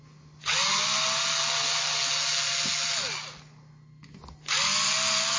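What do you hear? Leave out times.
Small cordless power screwdriver backing screws out of a plastic housing, one after another.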